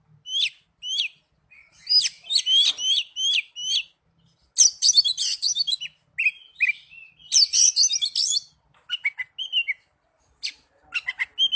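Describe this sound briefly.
Oriental magpie-robin singing in its cage: a long, varied run of quick, high-pitched chirps and short whistled notes in phrases with brief pauses.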